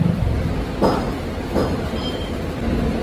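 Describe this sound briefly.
Short knocks of steel pipe pieces set down and handled on a steel table, three of them.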